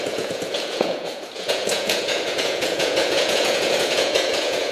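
Paintball markers firing rapid shots from many players at once, echoing through a large indoor hall; the shots thin out briefly about half a second in, then come thick and continuous.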